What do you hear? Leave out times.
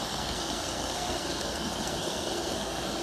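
Model freight train running along the layout's track.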